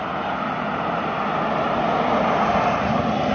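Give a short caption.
A road vehicle passing.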